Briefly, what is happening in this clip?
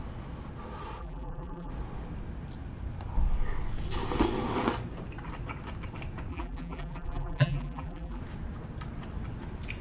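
Mouth sounds of someone eating creamy fusilli pasta with cabbage and bacon.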